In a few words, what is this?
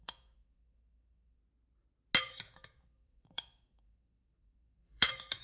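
spoon on bowl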